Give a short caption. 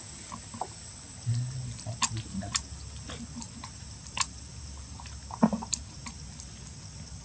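A steady high-pitched drone of insects, with many short sharp clicks and crackles scattered over it.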